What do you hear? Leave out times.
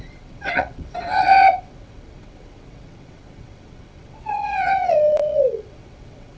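A high-pitched voice wailing in separate cries.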